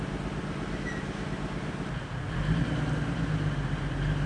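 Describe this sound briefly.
An engine idling.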